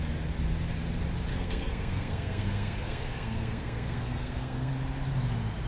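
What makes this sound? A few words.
vehicle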